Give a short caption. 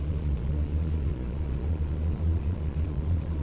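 Intercity coach bus on the move: a steady low rumble of engine and road noise with wind buffeting, and a few faint ticks.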